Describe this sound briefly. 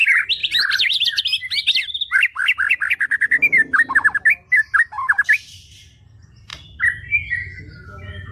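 White-rumped shama (murai batu) singing.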